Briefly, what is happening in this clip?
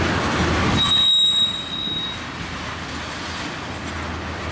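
Railroad tank cars rolling past, with steady steel-wheel rumble and occasional clicks over the rail joints.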